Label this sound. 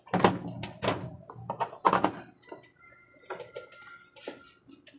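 handling noise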